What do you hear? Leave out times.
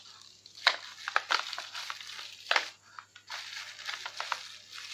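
Thin clear plastic blister packaging crinkling and crackling in irregular bursts as hands work the USB capture adapter and its RCA cables out of the tray.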